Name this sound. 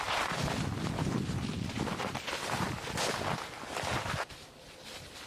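footsteps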